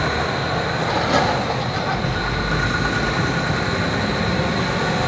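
Train approaching with a steady low rumble, alongside a steady high-pitched whine.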